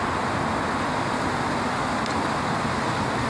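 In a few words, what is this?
diesel train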